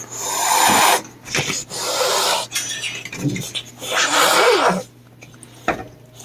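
A defensive, aggressive cat hissing three times in a row, each hiss about a second long with short pauses between.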